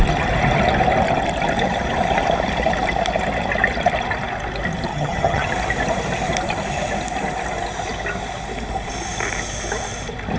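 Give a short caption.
Scuba diver's breathing through a regulator underwater.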